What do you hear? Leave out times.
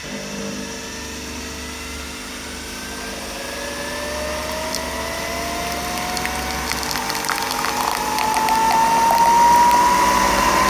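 Nespresso Virtuo coffee machine brewing: a motor whine rising slowly in pitch as the capsule spins up, over a steady pump hum.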